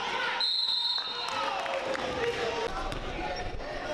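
Basketball game sound in a gymnasium: a ball bouncing and players' and spectators' voices echoing in the hall. A short, high referee's whistle sounds about half a second in, calling the foul that leads to free throws, and heavier thuds come near the end.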